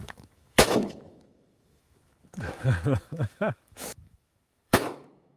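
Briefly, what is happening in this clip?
Shotgun shots fired at doves and pigeons flying overhead: three loud reports.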